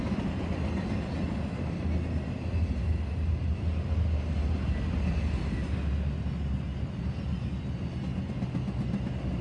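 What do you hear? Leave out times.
CSX double-stack intermodal freight cars rolling past close by: a steady low rumble of steel wheels on rail.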